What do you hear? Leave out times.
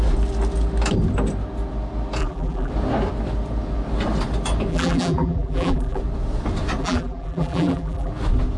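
Turbocharged Chevy S-10 land-speed race truck's engine idling steadily while stopped.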